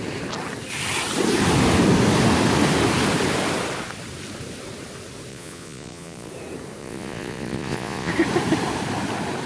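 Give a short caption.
Ocean surf breaking and washing through the shallows, swelling and fading in waves, with wind buffeting the microphone.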